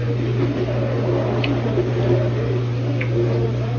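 Steady low hum of a running kitchen appliance or small motor, with two faint clicks about one and a half and three seconds in.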